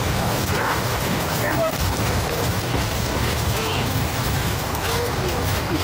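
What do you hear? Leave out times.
Two puppies play-wrestling on grass.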